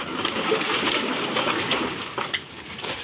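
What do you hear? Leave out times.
A plastic bag full of empty plastic bottles being handled: dense crinkling of the bag and clattering of the bottles against each other.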